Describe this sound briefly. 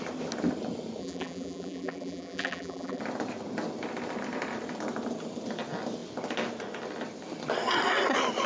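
Ragdoll kittens playing on a tile floor around plastic ring track toys: scattered light clicks, taps and clatter over a steady low hum.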